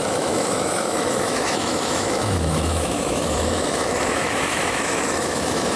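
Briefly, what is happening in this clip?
Handheld propane blowtorch hissing steadily as it heats the steel sleeve of a rubber suspension bushing, melting the rubber until it catches fire so the bushing can be knocked out.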